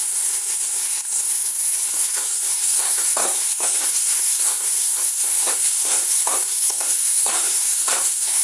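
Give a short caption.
Onions, green chillies and tomatoes sizzling steadily as they fry in an aluminium kadai.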